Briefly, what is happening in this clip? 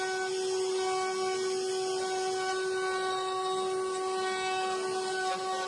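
Spindle of a 5-axis CNC wood carving machine running with a steady high-pitched whine and several evenly spaced overtones, its router bit cutting into the wooden workpiece with a rough hiss.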